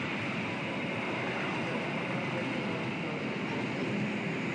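Passenger coaches of a diesel-hauled long-distance train passing through a station at speed: a loud, steady rumble of steel wheels running on the rails.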